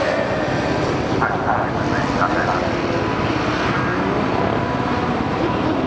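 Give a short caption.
Suzuki GSX1400's inline-four engine revving up and down over and over, its pitch rising and falling as the bike accelerates out of and slows into tight turns around cones.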